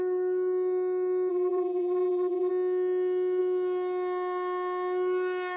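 One long, steady blown note from a horn-like wind instrument, starting suddenly and fading out near the end.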